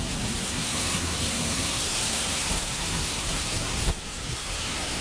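Heavy rain pouring down in a severe storm with strong wind, a steady loud rush, and gusts buffeting the microphone with low rumbling.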